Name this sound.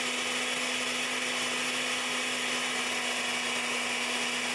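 blender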